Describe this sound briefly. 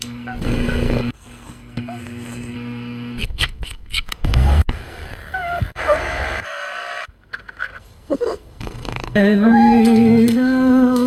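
Domestic cats meowing in short calls between brief rustles and taps.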